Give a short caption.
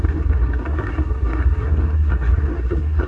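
Peckett steam locomotive Ashington No.5 heard from inside its cab while it runs under steam: a loud, steady mix of locomotive and running noise with a heavy low rumble.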